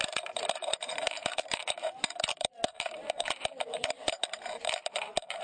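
Collar-mounted GoPro Hero2 in its housing, knocking and rubbing against the dog's collar as the dog moves about: a dense, irregular clatter of clicks over a steady scraping noise.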